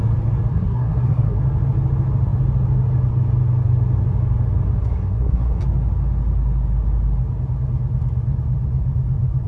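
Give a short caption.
1970 Chevrolet C-10 pickup's engine and exhaust rumbling, heard inside the cabin while driving.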